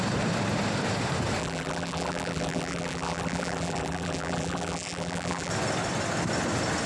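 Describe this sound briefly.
British Rail Class 03 diesel shunter's Gardner eight-cylinder engine running steadily as the locomotive moves along the track. It gets louder as the loco passes close.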